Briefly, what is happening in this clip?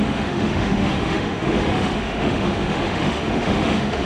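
Pullman Standard R46 subway car running at speed, heard from inside the car: a steady, loud rumble of steel wheels on rail with the clickety-clack of rail joints.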